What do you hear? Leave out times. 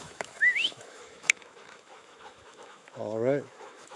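Irregular crunching footsteps over dry twigs and forest litter as people and a dog move through deadfall.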